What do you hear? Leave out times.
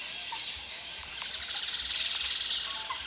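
Steady high-pitched insect chorus with scattered short bird calls.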